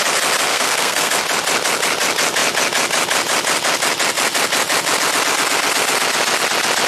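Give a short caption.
Fiber laser engraving a steel sledgehammer head: a fast, steady crackling of rapid pulses as the beam scans across the metal.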